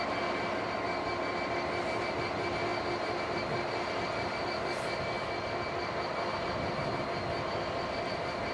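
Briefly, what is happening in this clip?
Class 66 diesel locomotive's two-stroke V12 engine running steadily as it hauls a long freight train at very low speed.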